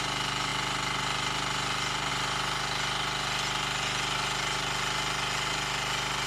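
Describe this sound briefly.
Bolat Atom 7 hp single-cylinder diesel rotary tiller running steadily under load as its tines churn unploughed soil.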